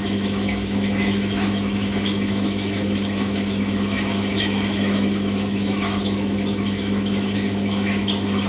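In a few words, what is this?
washing machine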